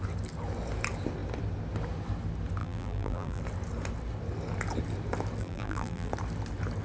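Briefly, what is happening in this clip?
Close-up mouth sounds of a person eating fried chicken: chewing and biting, with scattered short crunches and smacking clicks.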